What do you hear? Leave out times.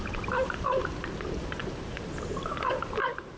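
Common ravens calling: a run of sharp clicks and knocking sounds mixed with short pitched croaks.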